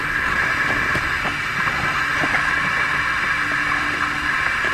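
Bow-mounted electric trolling motor running steadily, pushing a bass boat slowly up a narrow creek.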